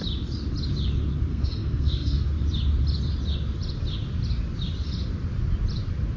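Birds chirping steadily, a few short falling chirps each second, over a steady low rumble of wind on the microphone.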